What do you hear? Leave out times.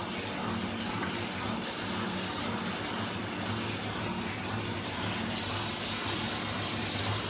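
Water from a handheld shower running steadily into a bathtub.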